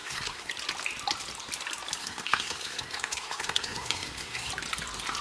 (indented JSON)
{
  "title": "Ulflingen, Luxemburg - Huldange, former railway tunnel",
  "date": "2012-08-07 15:30:00",
  "description": "Innerhalb eines alten, ehemaligen Eisenbahntunnels. Der Klang von Wasser, das die Steinwände des dunklen und kalten Tunnels herunterläuft und tropft.\nDer Tunnel befindet sich direkt an der Belgischen Grenze und wurde über die Zeit ein Refugium seltener Arten von Fledermäusen und steht daher unter dem Schutz des Luxemburgischen Naturschutz Verbandes. Durchdiese Massnahme wird eine europäische Fahrradwegroute hier unterbrochen.\nInside an old, former railway tunnel. The sound of water dripping down the stone walls inside the dark and cold tunnel. The tunnel is located directly at the Belgium border and has become a refuge for rare species of bats and is therefore protected by the nature conversation department of the gouverment of Luxembourg, which interrupts a european bicycle trail here.",
  "latitude": "50.16",
  "longitude": "6.04",
  "altitude": "541",
  "timezone": "Europe/Luxembourg"
}